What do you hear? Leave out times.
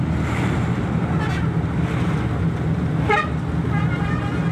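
Steady road and engine noise of a car driving in traffic, heard from inside the moving car.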